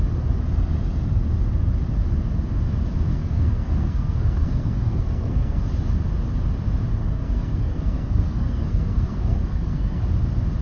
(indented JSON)
{
  "title": "helgoland südhafen - funny girl läuft aus",
  "date": "2014-02-11 16:10:00",
  "description": "funny girl läuft aus dem helgoländer südhafen aus",
  "latitude": "54.17",
  "longitude": "7.90",
  "timezone": "Europe/Berlin"
}